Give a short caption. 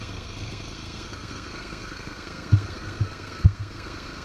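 Off-road vehicle engine running steadily while riding a gravel trail, with several loud low thumps from the ride.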